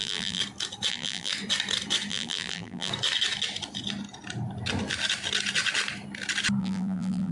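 Whole nutmeg seed being grated on a small metal hand grater: quick scraping strokes, several a second with short pauses, stopping about six and a half seconds in. A steady low hum follows.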